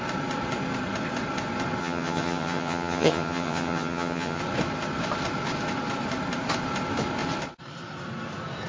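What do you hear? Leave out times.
Hyundai i10 hatchback's engine idling steadily, with a few sharp clicks and knocks before the idle settles.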